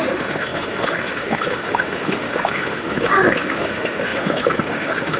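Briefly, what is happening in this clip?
Shallow creek trickling steadily, with a small waterfall spilling over a log, and light splashes and dribbles from hands in the water.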